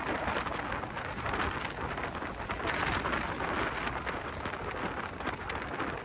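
Hurricane-force wind buffeting the microphone in a steady loud rumble, over heavy surf breaking on the beach.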